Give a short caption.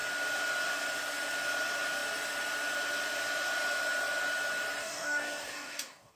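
Handheld craft heat tool blowing hot air steadily, its fan giving a steady high whine over the rush of air, drying a gel-medium image transfer.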